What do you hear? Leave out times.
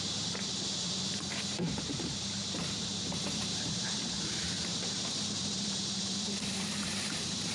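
Gray water trickling and running through a corrugated RV sewer hose into a portable tote tank as the hose is lifted, with scattered small knocks from the hose being handled. A steady chirring of insects and a low steady hum sit underneath.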